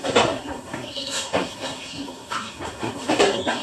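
A 1991 Suzuki Vitara's four-cylinder petrol engine being turned over slowly by hand through the raised rear wheel and the drivetrain in gear, with the ignition off, so it does not fire. About five uneven mechanical surges, the strongest near the start and near the end, as the engine draws fuel and air into its cylinders.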